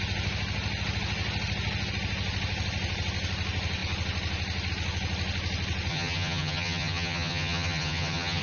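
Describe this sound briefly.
Band sawmill running steadily while its blade cuts a long slab from a large hardwood log: an even, engine-like drone with a steady higher hiss.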